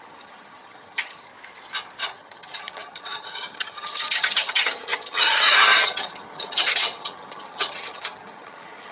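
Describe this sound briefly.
Manual lever bead breaker being worked to break the bead of a motorcycle front tyre: repeated metallic clinks and rattles from the tool's lever and arm.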